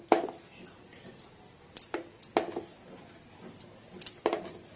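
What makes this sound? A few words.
spoon and bowl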